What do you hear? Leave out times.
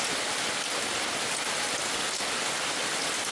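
Steady rain falling, with scattered drops ticking.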